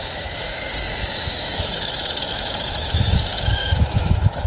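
Electric motors of a small coaxial RC helicopter (Nincoair AluTwin G 340) whining as the rotors spin up. The whine rises in pitch over the first second, holds at full throttle without the model lifting off, then stops about four seconds in. The battery is too flat to fly it. Some low thumps come near the end.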